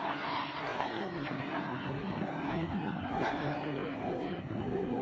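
F-104 Starfighter's General Electric J79 turbojet, loud jet noise with a dense crackle as the fighter passes low and climbs away.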